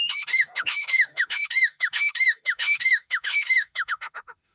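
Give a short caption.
Teetar (francolin) calling loudly.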